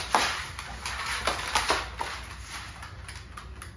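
Dogs' claws clicking and scrabbling irregularly on a hard floor as two dogs scuffle and one runs off, the clicks thinning out near the end.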